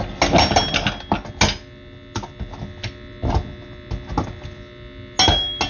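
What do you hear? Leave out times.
Hand-cranked stainless steel food mill being turned as tomatoes are pressed through it, giving irregular runs of metal clicks and scraping with brief pauses between turns. A faint steady hum runs underneath.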